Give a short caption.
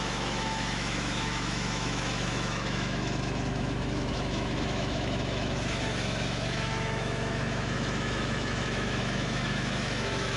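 Lucas Mill 618 swing-blade sawmill running under load, its Briggs & Stratton Vanguard 18 HP V-twin engine driving the circular blade through lodgepole pine.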